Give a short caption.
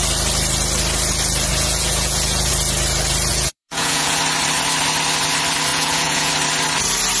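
High-pressure washer running steadily, its pump motor humming under the hiss of the water spray.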